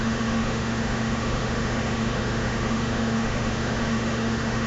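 Steady low hum with faint hiss under it: the recording's background noise, with nothing else sounding.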